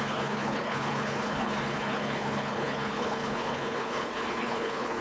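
Steady low machine hum with a few fixed tones, like a running fan or appliance motor, and one short click just after the start.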